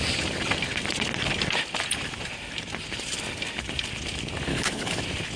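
Mountain bike rolling fast over a dirt and stone trail: steady tyre noise with sharp clicks and rattles from the bike over rough ground, a quick cluster of them about a second in and a single sharp knock about four seconds in.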